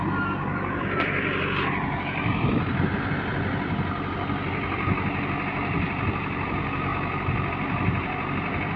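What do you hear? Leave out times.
JCB 3DX backhoe loader's diesel engine running steadily while its rear backhoe digs soil, with a few sharp clanks from the bucket and arm.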